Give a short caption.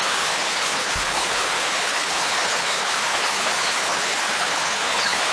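Steady rushing outdoor woodland ambience.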